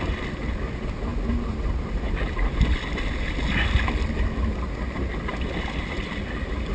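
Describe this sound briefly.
Water splashing and sloshing beside a small boat as a hooked shark thrashes on the leader at the surface, over a steady low wind rumble on the microphone, with a few dull knocks.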